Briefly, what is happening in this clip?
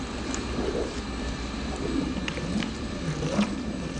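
Steady hum of boiler-room pumps.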